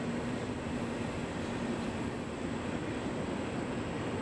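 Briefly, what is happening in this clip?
CSX double-stack container train rolling past at steady speed: a continuous, even running noise of the cars and their wheels on the rails, with no horn.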